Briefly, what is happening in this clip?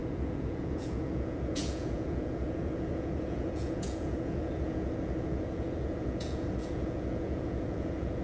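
Parked freight train's diesel locomotive idling with a steady low rumble and a held hum.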